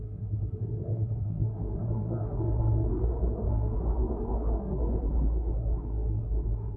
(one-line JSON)
{"title": "Cartago, CA, USA - Highway 395 Ambient Traffic through Cattle Guard", "date": "2014-08-15 11:00:00", "description": "Metabolic Studio Sonic Division Archives:\nAmbient Highway 395 traffic sounds as heard through cattle guard grate next to roadway. Recorded on H4N with shure VP64 microphone inside cattle guard piping structure", "latitude": "36.38", "longitude": "-118.02", "altitude": "1129", "timezone": "America/Los_Angeles"}